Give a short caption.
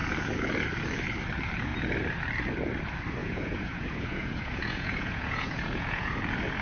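Steady hum of road traffic from a nearby roadway, an unbroken rushing drone with no distinct single vehicle standing out.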